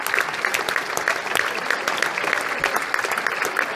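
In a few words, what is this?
audience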